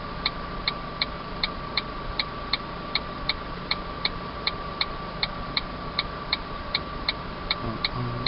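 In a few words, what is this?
car indicator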